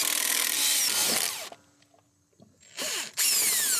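Impact wrench running in bursts, spinning the lug nuts off a car's front wheel. One long run stops just under one and a half seconds in, then two short runs follow near the end with a whine that falls in pitch.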